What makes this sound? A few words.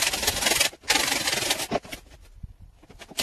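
masonry cutting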